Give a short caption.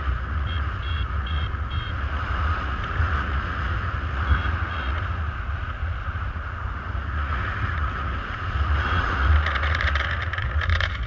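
Airflow buffeting the microphone of a camera worn by a paraglider pilot in flight.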